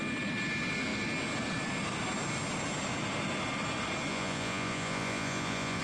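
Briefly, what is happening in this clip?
Pratt & Whitney TF33 turbofans of a Boeing VC-137C (military 707) running as the jet taxis.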